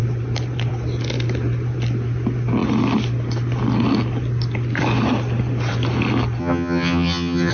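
Solid cornstarch chunks crunching as they are pressed and crumbled, in short crunches about once a second from about two and a half seconds in, over a steady low hum.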